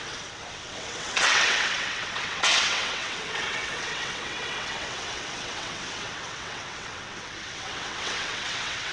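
Two sharp smacks about a second apart, each with a short fading tail, over a steady background din.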